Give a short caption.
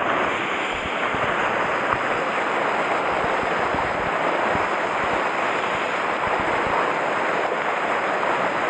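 A mountain stream rushing over rocks in a small cascade: a steady rush of white water.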